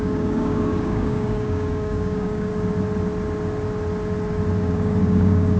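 Steady background hum with a few constant whining tones, and a low hum that grows louder about four and a half seconds in.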